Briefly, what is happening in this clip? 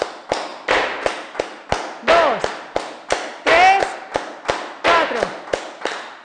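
Flamenco palmas.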